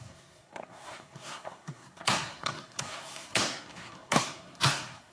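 The snap-in clips of a Lenovo Ideapad S145-14IIL's plastic bottom cover pop loose one after another as a plastic pry tool is worked along the seam. Light scraping comes first, then about five sharp snaps in quick succession in the second half.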